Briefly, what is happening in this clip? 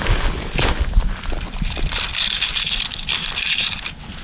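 Dry fallen leaves crackling and rustling in irregular bursts as a hand rummages through the leaf litter for a small stone.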